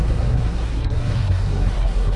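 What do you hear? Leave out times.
Piper PA-28's single piston engine and propeller droning steadily, heard inside the cabin over the hiss of airflow.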